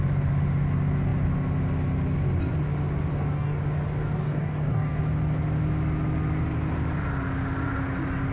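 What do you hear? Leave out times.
Dennis E40D double-decker bus's diesel engine heard from the upper deck, a loud steady drone under way with road noise.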